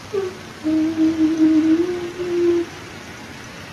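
A woman humming quietly: a brief short note, then one long held hum lasting about two seconds, which stops well before the end.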